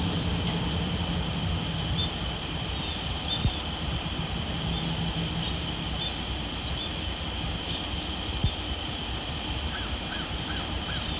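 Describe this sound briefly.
Pond-side evening ambience: a steady high insect drone, scattered short bird chirps, and a low hum underneath.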